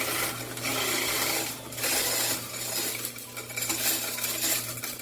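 Electric ice crusher running with a steady motor hum under a rough, uneven grinding of ice; it shuts off suddenly at the end.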